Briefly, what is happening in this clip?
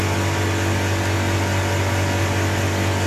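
Steady hum of a running pedestal electric fan: a constant low motor drone with fainter steady tones above it.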